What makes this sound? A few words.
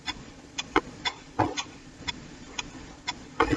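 metronome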